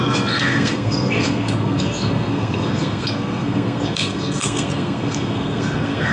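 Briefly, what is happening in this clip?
Close-miked eating sounds: chewing paratha and tearing more paratha by hand, with small clicks and taps on a plate.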